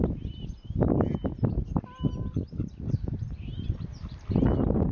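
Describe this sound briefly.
Male mallard (drake) calling repeatedly with short quacks, over loud, uneven low rumbling noise.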